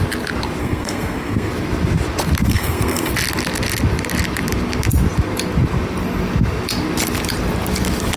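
A person chewing Skittles candy close to the microphone: irregular soft clicks and low mouth thumps.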